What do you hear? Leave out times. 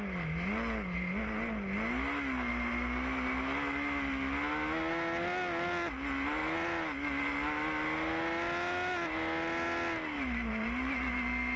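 Formula SAE race car engine heard from onboard, its pitch constantly climbing and falling as the car accelerates out of and slows into the cone-marked corners.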